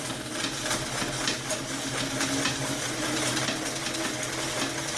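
Freshly overhauled vintage Sears Kenmore heavy-duty sewing machine running steadily while it stitches through four layers of denim with a size 16 denim needle: a constant motor hum with a regular clicking of the needle mechanism.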